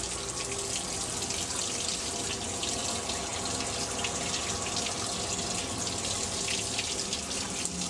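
Water flowing steadily through a concrete drainage channel, an even rushing hiss that does not let up.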